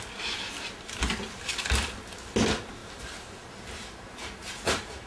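Handling knocks and thumps from a person moving about a small room with a wooden floor: one light knock, then two loud ones about half a second apart, the second ringing briefly, and a lighter knock near the end.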